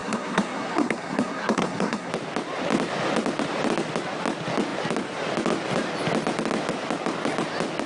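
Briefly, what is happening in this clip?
Aerial fireworks bursting.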